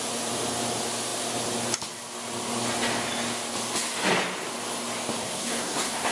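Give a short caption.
Industrial machinery running with a steady hum and hiss. It works in a repeating cycle.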